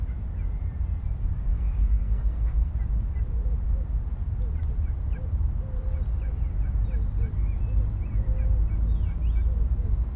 refrath, stadtpark, teich an dolmannstrasse - refrath, stadtpark, teich an dolmanstrasse
mittags an kleinem stadtteich, regentropfen aus dichtem blätterdach, eine kleine gruppe junger stadtdomestizierter zwitschernder enten
soundmap nrw - social ambiences - sound in public spaces - in & outdoor nearfield recordings